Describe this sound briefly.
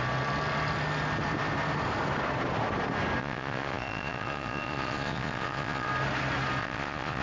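Rail crane engine running steadily while the crane holds a track panel on its hook.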